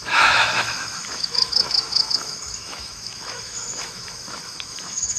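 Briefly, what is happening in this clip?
Tropical insects trilling steadily, with short pulsing chirps, over footsteps on a concrete lane.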